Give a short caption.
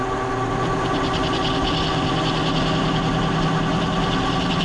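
Metal lathe in a machine shop, at work on a threaded steel bushing insert.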